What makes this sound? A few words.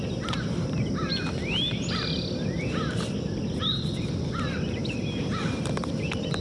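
birds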